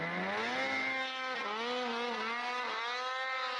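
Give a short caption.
Snowmobile engine revving hard as the sled pulls away through deep snow.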